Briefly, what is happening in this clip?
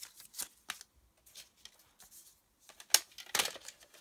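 Hard plastic DVD and VHS cases being handled: an uneven run of sharp clicks and knocks.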